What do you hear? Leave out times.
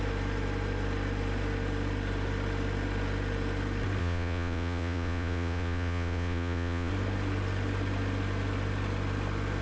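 John Deere 1025R compact tractor's three-cylinder diesel engine running steadily as the tractor drives along.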